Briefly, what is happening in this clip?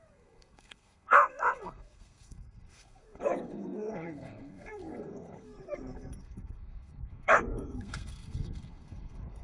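Whippets barking while they play.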